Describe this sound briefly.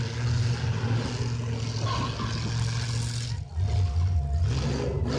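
Several V8 demolition-derby cars' engines running and revving hard, a deep, uneven engine rumble that rises and falls as the drivers push their wrecked cars around.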